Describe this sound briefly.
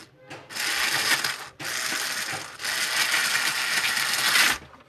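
Screws being driven with a screwdriver to fasten the formatter board of an HP LaserJet 1320 printer.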